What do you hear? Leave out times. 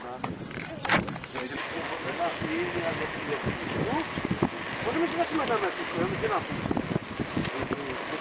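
Steady rushing noise of riding a bicycle along a paved road.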